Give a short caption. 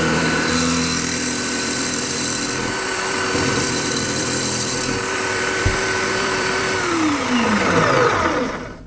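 Benchtop drill press starting up, running steadily with a whine while a 6 mm bit drills through an airsoft rifle's metal outer barrel.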